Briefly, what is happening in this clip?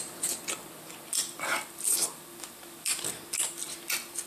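Close-up eating of sauced chicken wings: irregular wet chewing, lip smacks and clicks, with a few louder smacks spread through.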